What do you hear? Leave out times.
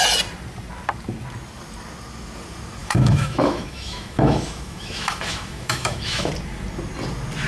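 Kitchen utensil clatter: two scraping rasps early on, as chopped tomatoes are scraped across a wooden cutting board.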